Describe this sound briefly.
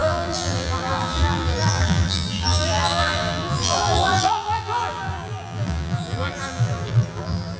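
A basketball dribbled and bouncing on a hardwood gym floor, with players' voices calling out over it, echoing in a large gymnasium.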